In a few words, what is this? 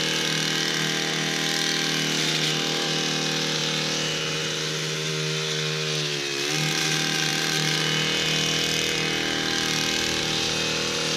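hedge trimmer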